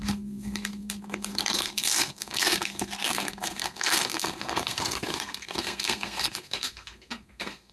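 A Panini FIFA 365 trading-card sachet being torn open by hand: the wrapper crinkles and rips in a run of short, irregular tears, and the cards inside rustle as they are handled.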